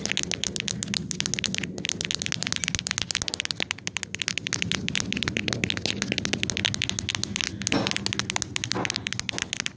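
Fingers tapping rapidly on a phone's camera lens, many sharp little taps a second, with a short scratchy rub about seven and a half seconds in.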